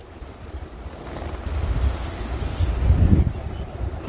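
Wind buffeting the microphone: a low rumble that swells and eases, strongest a little after three seconds in.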